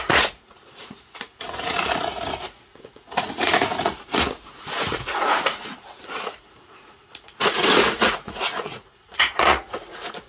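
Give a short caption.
Packing tape on a cardboard mailer box being slit with a craft knife and torn, the cardboard scraping and rustling as the box is turned over and opened. The scratchy bursts come and go irregularly, with a few sharp knocks.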